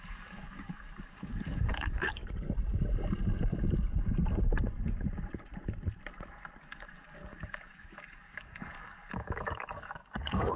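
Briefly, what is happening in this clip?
Water swishing and gurgling around an underwater camera housing, in irregular surges.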